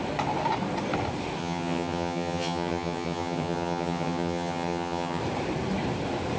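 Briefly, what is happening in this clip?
Open restaurant kitchen: a steady roar from the gas wok burners and ventilation, with a few short clinks of utensils and faint voices in the background.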